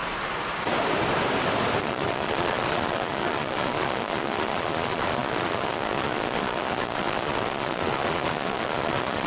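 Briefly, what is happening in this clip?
Shallow creek running over rocks.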